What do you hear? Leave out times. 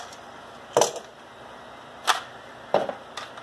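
Sharp, irregular clicks and taps, about six of them, as a plastic HO scale model locomotive shell and small parts are handled and set down on a workbench.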